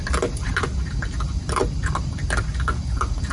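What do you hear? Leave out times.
Virginia opossum chewing dry cat-food kibble.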